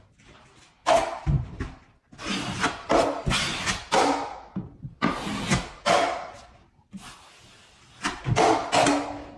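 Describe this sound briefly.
Steel drywall knife scraping across a wall, spreading and smoothing joint compound over a patch in many quick, separate strokes.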